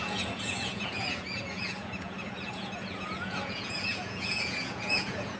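Birds chirping with many short, repeated calls, over a steady low hum.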